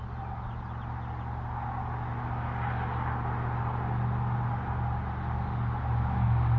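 A low, steady engine hum that grows steadily louder throughout.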